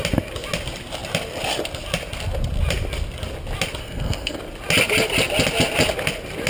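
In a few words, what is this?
footsteps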